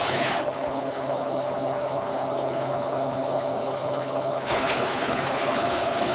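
Bissell PowerLifter upright vacuum cleaner running with a steady motor hum under a rush of air. About half a second in, the airy rush cuts out abruptly, leaving a plainer hum, and comes back just as suddenly about four and a half seconds in.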